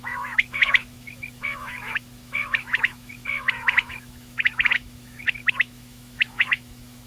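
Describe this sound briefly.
Quail calling.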